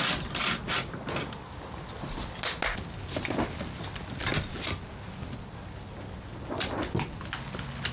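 Light clicks and knocks of parts being handled and fitted together during assembly: a quick run of clicks at first, then single knocks every second or so.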